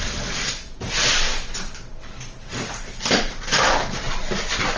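Cardboard master case of trading-card boxes being opened and handled: a few rubbing, scraping strokes of cardboard and packing, each lasting about a second.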